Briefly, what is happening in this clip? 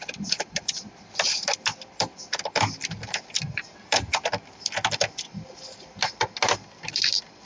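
Irregular light clicks and taps of a screwdriver turning out screws from a plastic laptop bottom case, with small knocks of hands and screws against the case.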